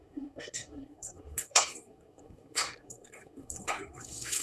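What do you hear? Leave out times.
Scattered clicks and light knocks from the parts of a tiered clothes drying rack being handled.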